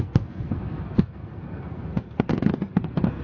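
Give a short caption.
Fireworks display: aerial shells bursting in a dense, continuous barrage of overlapping sharp bangs.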